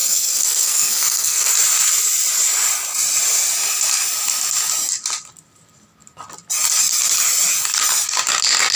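Aerosol spray-paint can spraying onto a wire basket in two long hisses, with a break of about a second a little past the middle.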